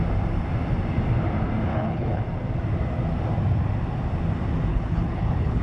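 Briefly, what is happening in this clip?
Steady, loud rumble of jet engines from a four-engine Boeing 747-400 taxiing at low power across the airfield, with no breaks or sharp events.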